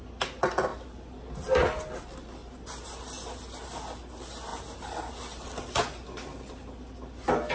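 Handling noise: a lipstick tube and other small items picked up and set down on a granite countertop, a few short clicks and knocks, the loudest about one and a half seconds in, then single knocks near the middle and near the end.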